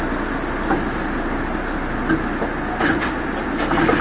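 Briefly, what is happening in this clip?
Steady hum inside a stationary Osaka Monorail car.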